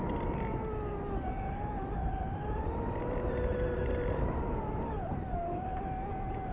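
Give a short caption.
Saffron electric model glider's motor and propeller whining, with a steady rush of wind over the onboard camera.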